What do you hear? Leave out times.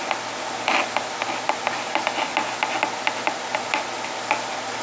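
Long fingernails tapping and scratching on a cardboard box flap.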